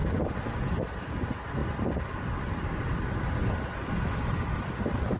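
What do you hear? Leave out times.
Steady wind and road noise of a moving car with a rear window open.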